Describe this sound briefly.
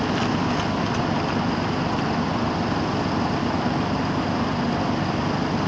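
Mobile crane's engine running steadily while the crane holds its load on the cables.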